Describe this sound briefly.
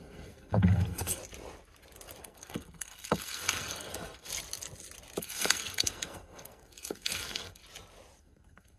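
Meal-preparation handling sounds on a wooden cutting board: bowls and utensils clinking and knocking, with a plastic bag rustling.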